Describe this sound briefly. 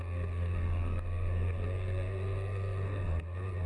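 Dirt bike engine running and revving, its note rising and falling as the bike rides over rough ground, heard through an onboard camera's microphone with a heavy low rumble.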